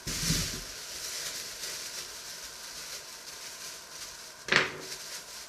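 Thin plastic bag rustling and crinkling as it is set down on a wooden counter and its knot is worked open by hand, with a single sharp knock a little before the end.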